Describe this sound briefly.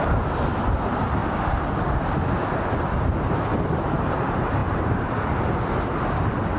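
Steady motorway traffic: heavy lorries and cars passing at speed, tyre roar and diesel engines blended into a continuous rushing noise, with a few faint whining tones drifting by.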